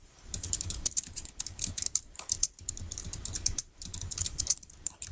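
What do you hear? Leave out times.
Computer keyboard being typed on: quick runs of key clicks broken by short pauses.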